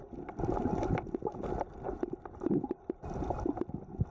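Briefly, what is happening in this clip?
Muffled underwater sound from a submerged camera: a low, churning rumble of water moving around the housing, with gurgling, a wavering hum and scattered short clicks.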